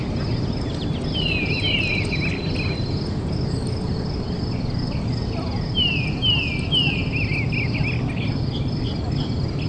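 Forest bird calling in short falling chirps, given in quick runs of two or three and repeated three times. Beneath them run a steady high insect drone and a low, even rumble.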